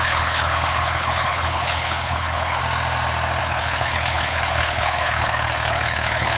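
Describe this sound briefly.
A steady low engine drone with a faint hiss over it.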